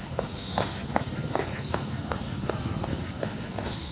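Insects chirping outdoors: a steady high-pitched drone with a quicker pulsed chirp just below it, and faint regular ticks about two or three times a second.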